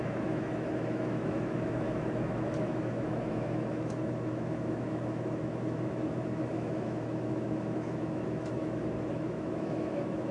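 Steady background hum with two constant low tones, unchanging throughout, with a few faint ticks.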